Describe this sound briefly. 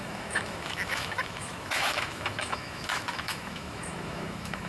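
Baby long-tailed macaque climbing a tree trunk: scattered scratches and rustles of its hands on bark and leaves.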